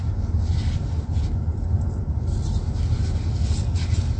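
A few faint clicks and scratches of a pet nail clipper trimming a kitten's claws, with light handling rustle, over a low steady hum.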